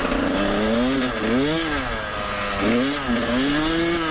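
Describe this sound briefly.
KTM 300 TPI two-stroke single-cylinder enduro engine running under way.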